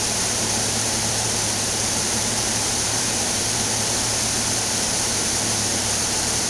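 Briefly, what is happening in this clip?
Wood stove running hot, a Drolet Escape 1800: a steady rushing hiss over a low, even hum, with no crackling.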